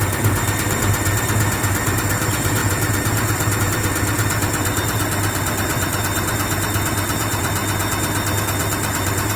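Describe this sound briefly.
Hotpoint WMA 30 front-loading washing machine spinning.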